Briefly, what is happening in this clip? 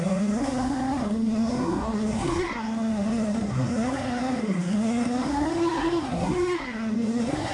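QAV210 racing quadcopter's DYS 2205 2300kv brushless motors and Kingkong 5x4x3 three-blade props whining, the pitch swinging up and down over and over with throttle changes.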